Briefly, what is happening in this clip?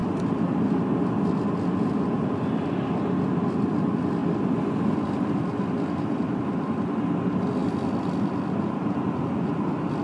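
Steady road and engine noise of a car driving along at speed, heard from inside the cabin.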